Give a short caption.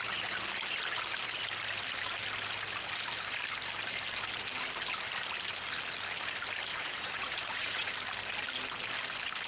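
Small garden-pond waterfall splashing steadily from a spillway into the pond.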